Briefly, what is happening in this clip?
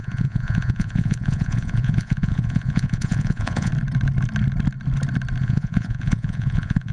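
Mountain bike riding over a rocky, leaf-covered forest singletrack, heard through a GoPro: a steady loud rumble with a constant stream of small knocks and rattles from the bike and tyres.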